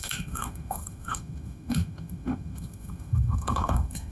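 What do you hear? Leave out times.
Biting and chewing a large lump of wet white chalk: irregular crunches and soft chewing.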